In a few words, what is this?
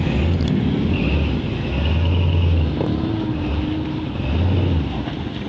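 truck engine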